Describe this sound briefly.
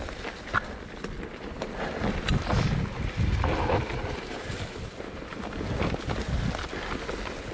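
Wind buffeting the microphone over the steady rumble of a mountain bike descending a dirt trail covered in dry leaves, with the tyres crunching through the leaves and the bike rattling and knocking over bumps.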